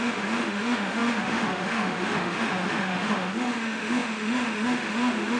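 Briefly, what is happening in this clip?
Vitamix blender motor running at speed, churning bananas and dates into a thick purée, its pitch wavering as the load shifts.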